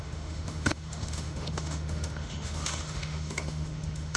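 Metal climbing hardware clinking, with scattered sharp knocks, as a climber in spikes and a rope around the trunk works his way up a palm, over a steady low hum.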